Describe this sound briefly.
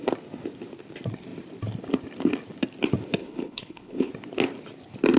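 Close-miked chewing of a mouthful of clay: a steady run of irregular crunches and clicks, some louder crunches standing out.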